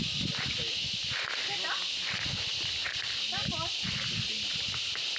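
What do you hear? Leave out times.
Steady high-pitched drone of insects.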